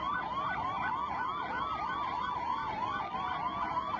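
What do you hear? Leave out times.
Several emergency-vehicle sirens sounding together.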